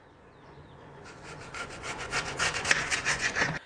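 Kitchen knife sawing through a whole raw apple in quick back-and-forth strokes, a rasping scrape of blade through crisp flesh that grows louder and stops suddenly near the end.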